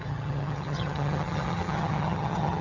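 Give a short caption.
Bernese mountain dog chewing a pig's ear, with sharp crunching clicks as its teeth work on the tough cartilage.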